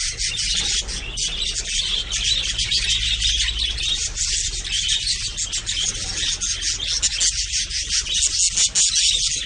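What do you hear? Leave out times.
Dense, continuous chirping of many small caged birds at once, such as canaries, in a crowded aviary of cages. A steady low hum runs underneath.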